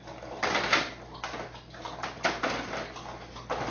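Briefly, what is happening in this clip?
Quail eggs clicking and clattering against each other and against an aluminium foil roasting pan as they are tipped out of a stainless steel bowl and spread by hand.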